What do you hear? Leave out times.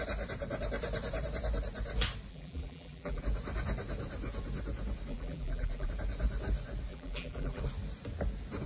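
Coloured pencil shading on paper: faint, scratchy strokes going back and forth in runs, broken by short pauses.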